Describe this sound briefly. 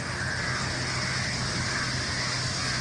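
Massed chattering of a huge flock of rosy starlings in flight: a dense, continuous din of overlapping calls over a steady low hum.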